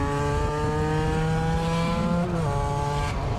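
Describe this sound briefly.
TM SMR 125 two-stroke supermoto engine at full throttle, its pitch climbing and dropping sharply at each gear change, again and again. A steady wind rumble from riding at speed runs underneath.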